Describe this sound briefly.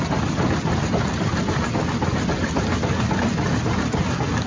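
Mobile jaw crusher running with large rocks packed in its chamber, the jaws crushing the stone: a loud, steady, heavy rumble without breaks.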